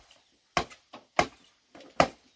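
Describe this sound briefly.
Machete chopping into a green bamboo pole.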